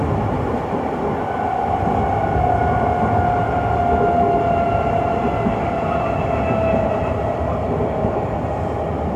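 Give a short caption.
Kintetsu 6020 series electric train running, heard from inside the carriage.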